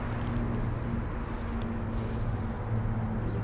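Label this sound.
engine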